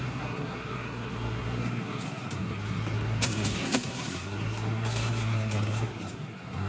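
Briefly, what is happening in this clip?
Truck's diesel engine running.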